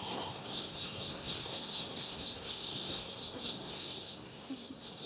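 Barn swallow nestlings begging in the nest: a dense chorus of high-pitched cheeping that stops near the end.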